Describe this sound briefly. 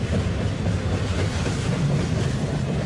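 Double-stack container well cars of a freight train rolling past: a steady rumble of steel wheels on rail, with some clickety-clack.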